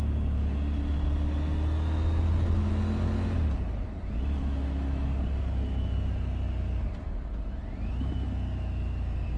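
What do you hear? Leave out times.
Triumph Tiger 850 Sport's inline three-cylinder engine pulling hard through the gears, its note rising and falling with brief drops at gear changes, over a steady low rush of wind.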